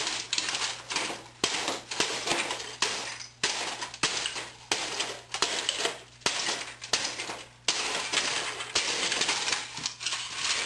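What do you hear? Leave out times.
Heavy Wesco leather boots stomping on and crushing an old 1980s word processor on a concrete floor: plastic casing cracking and crunching, with loose metal and plastic parts rattling and clattering in quick irregular bursts.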